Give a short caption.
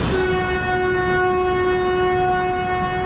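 Passenger train running past at close range, wheels rumbling steadily on the track.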